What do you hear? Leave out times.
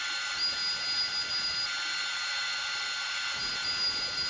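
Makita plunge router running at speed with a steady high whine as its bit planes the face of a wooden tree slice on a router flattening sled.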